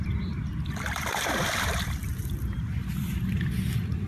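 Water splashing as a hooked tench is drawn into the landing net, with one loud splash about a second in, over a steady low rumble.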